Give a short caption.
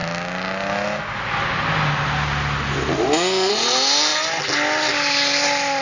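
A car accelerating hard.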